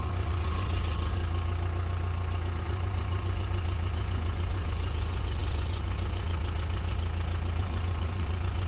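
Diesel tractor engine running steadily, heard from the driver's seat beside its upright exhaust: a strong, even low hum.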